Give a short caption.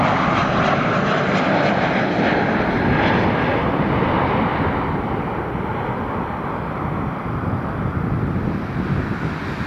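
Boeing 737-700 jet on final approach passing close overhead.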